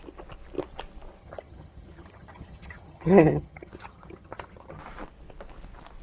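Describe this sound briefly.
Close-up chewing of sauce-coated fried chicken: steady small crunches and wet mouth clicks.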